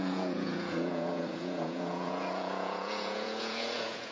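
Audi A4 hillclimb race car's engine running loud at high revs as the car passes close by at speed, then fading as it pulls away up the hill near the end.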